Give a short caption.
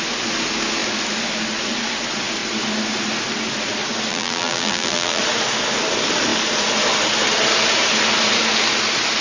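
Minitrix N gauge model trains running round the layout: a steady whirring rush of small electric motors and wheels on the rails, swelling gently now and then.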